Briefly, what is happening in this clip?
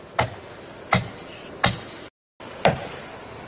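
Wood being chopped with a blade.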